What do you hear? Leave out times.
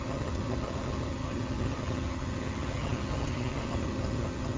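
Steady low electrical mains hum over a faint hiss, with a few faint clicks.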